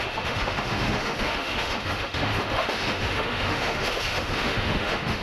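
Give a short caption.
Moving Pakistan Railways Tezgam Express passenger train heard from an open coach window: a steady rumble of the running coaches with continual clickety-clack of wheels over the rails.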